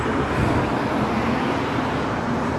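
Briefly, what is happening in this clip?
Road traffic noise.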